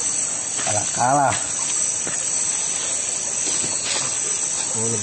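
Insects trilling in the surrounding forest, a steady high-pitched chorus that holds without a break.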